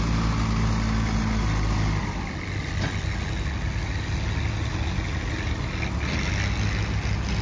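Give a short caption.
Tractor diesel engine running steadily under heavy load as it pulls a trolley piled high with sugarcane.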